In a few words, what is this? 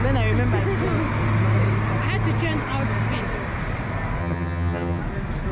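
traffic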